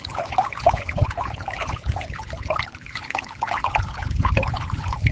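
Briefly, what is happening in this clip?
Shallow stream running over rocks and stones, a steady close-up splashing and trickling, with a low rumble that comes and goes.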